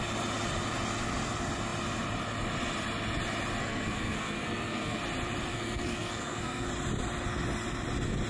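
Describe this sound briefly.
XCMG 1803BR motor grader's diesel engine running steadily under load while it grades the road, slowly fading as the machine pulls away, with gusts of wind on the microphone.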